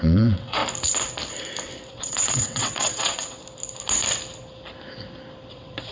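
Scattered sharp clicks and light rustling as a calico kitten plays with a feather toy on tatami mats, the loudest clicks coming in small clusters about one, two and a half and four seconds in.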